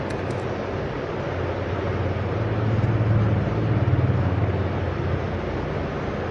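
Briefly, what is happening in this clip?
Steady room noise from a fan or air conditioner, with faint scattered clicks of laptop keys as a password is typed.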